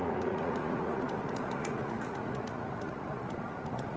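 Pen writing on notebook paper: faint scratches and small ticks from the strokes, over a steady background hiss and hum.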